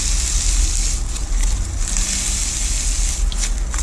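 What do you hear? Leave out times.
Fluffy slime squeezed, pulled apart and stretched by hand, a continuous high hiss of tiny crackles and pops as it tears and folds.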